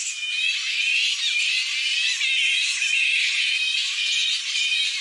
A tree full of bats